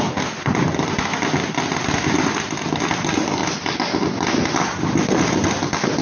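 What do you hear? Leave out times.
Diwali firecrackers going off on a street, a long run of rapid, continuous cracks with no gaps.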